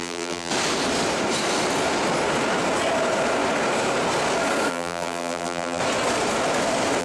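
Vintage subway car running along the track, heard from inside the car as a loud, steady noise of wheels and car body.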